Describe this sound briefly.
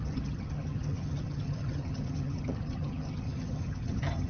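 Chicken adobo sauce simmering in a nonstick pan on a gas stove: a steady low rumble with scattered small pops and clicks.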